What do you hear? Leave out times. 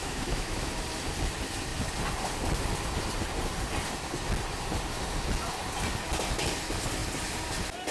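Passenger train running at speed, its wheels clattering over the rail joints with scattered sharp clacks.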